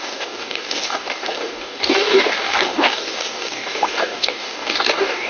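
Light splashing and lapping of water, broken by scattered small clicks and knocks at irregular intervals.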